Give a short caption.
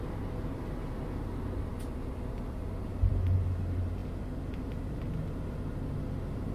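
The four-cylinder engine of a 2001 Mazda MX-5 1.8 running at low revs, heard from inside the cockpit.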